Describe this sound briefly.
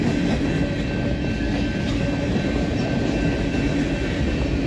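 Freight cars (mostly loaded tank cars and covered hoppers) rolling steadily past at trackside: a continuous rumble of steel wheels on rail with wheels clicking over the rail joints. A few steady ringing tones sit above the rumble.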